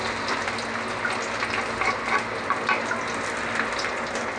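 Sliced shallots and garlic sizzling steadily in hot cooking oil in a wok, with scattered small clicks and pops, a couple of louder ones about three seconds in.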